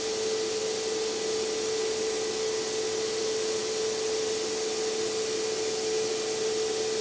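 Steady background hiss with a steady mid-pitched hum, unchanging; the hum cuts off at the end.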